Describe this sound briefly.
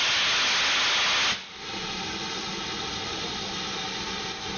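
BR Standard Class 4 2-6-4 tank steam locomotive hissing steadily as it stands at and moves slowly along the platform.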